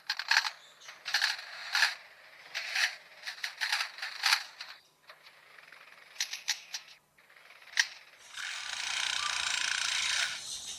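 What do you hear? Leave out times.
Superb lyrebird mimicking machinery.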